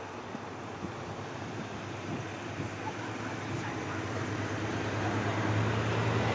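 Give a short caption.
Passing road traffic.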